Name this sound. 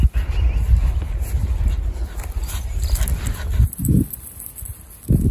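bird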